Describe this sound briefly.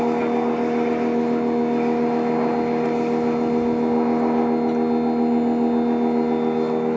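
Electric pressure washer switching on and running with a steady, even hum.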